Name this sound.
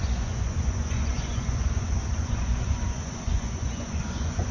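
wind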